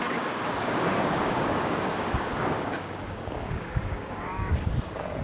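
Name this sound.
elephant seal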